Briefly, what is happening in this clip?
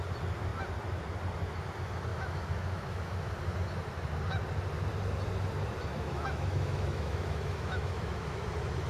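Canada geese honking now and then, short separate calls scattered through, over a steady low rumble.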